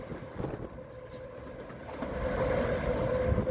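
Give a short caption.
Metra commuter train of stainless-steel bilevel gallery cars passing close by at speed: a rumble that builds.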